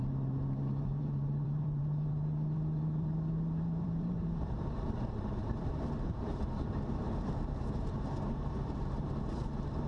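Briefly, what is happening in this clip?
Car driving, heard from inside the car: steady engine and road noise.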